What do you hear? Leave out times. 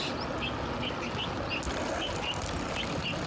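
Bicycle rolling over a rough road, with a steady noise of tyres and wind.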